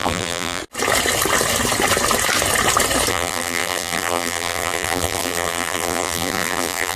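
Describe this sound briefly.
Water running steadily from a hose or pipe, with a few sharp clicks of plastic pipe fittings being handled.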